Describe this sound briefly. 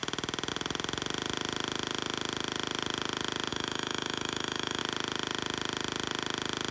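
Tesla coil discharging: a loud, rapid buzzing crackle of electric sparks, the pulses coming too fast to count.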